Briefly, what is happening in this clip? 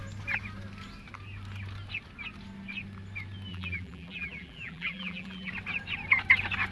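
A flock of young white broiler chickens peeping and chirping continually, in short high calls.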